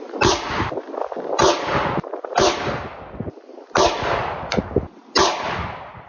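Semi-automatic handgun fired five times in slow succession, about one to one and a half seconds apart, each shot trailing off in an echo.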